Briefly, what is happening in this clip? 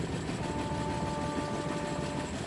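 Konark Express running along the track.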